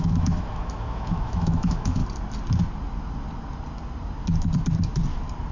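Typing on a computer keyboard: three short runs of keystrokes with pauses between them.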